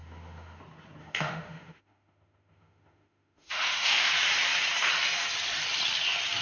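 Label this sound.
frying fish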